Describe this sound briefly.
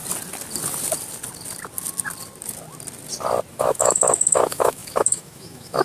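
Grey francolin foraging on the ground close by.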